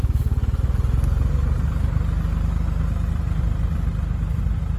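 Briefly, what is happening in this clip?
Tractor engine running steadily as it carries a mounted sprayer spraying herbicide.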